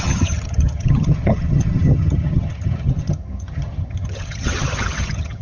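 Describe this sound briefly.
Small inflatable boat on the water: irregular low knocking and water splashing against the hull, with two short spells of hiss.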